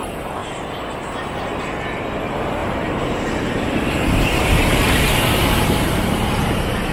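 City street traffic with a road vehicle passing close, its rumble and tyre hiss swelling about halfway through, loudest around four and a half to five and a half seconds in, then easing slightly.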